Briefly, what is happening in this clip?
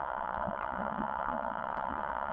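Muffled underwater noise picked up through a camera's waterproof housing: a steady hiss, with a few dull knocks from the gear and hands bumping against it.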